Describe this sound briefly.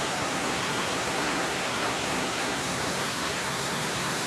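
Steady rush of a waterfall: white water cascading down wet rock slabs.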